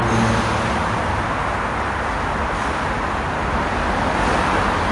대한민국 서울특별시 서초구 잠원동 반포지하차도 - Banpo Underground Roadway
Banpo Underground Roadway, Tunnel, Cars and Motorcycles passing by
반포지하차도, 자동차, 오토바이